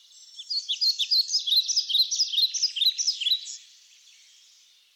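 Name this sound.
bird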